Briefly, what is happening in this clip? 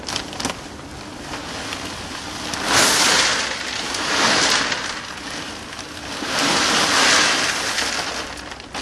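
Expanded clay pebbles poured from large bags into a grow bed, a rattling hiss of pebbles, with the bags rustling.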